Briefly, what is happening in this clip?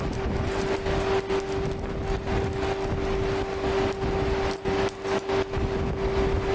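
Forge air blower running with a steady hum over the rush of a blown coal fire.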